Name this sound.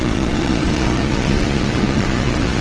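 dirt bikes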